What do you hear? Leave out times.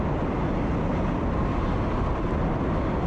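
Train running along the track, heard from the driver's cab: a steady rumbling rush of running noise.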